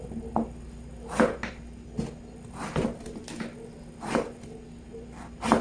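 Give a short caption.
Knife cutting through firm raw kohlrabi onto a cutting board.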